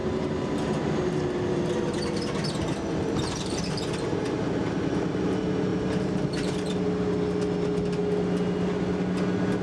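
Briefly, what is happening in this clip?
Diesel engine of Stagecoach bus 16367 heard from inside the saloon, working hard under way with road noise.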